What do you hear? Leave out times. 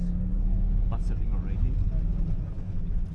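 Steady low rumble of a bus engine and road noise heard inside the moving bus's cabin, with scattered small rattles and knocks.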